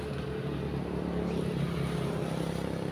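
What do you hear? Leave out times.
Motorcycles passing on the road, their engines making a steady hum of traffic.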